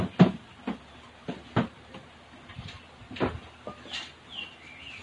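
Light kitchen clatter: a string of sharp clicks and knocks from dishes and utensils being handled, irregularly spaced and loudest in the first half second, with a faint high chirp near the end.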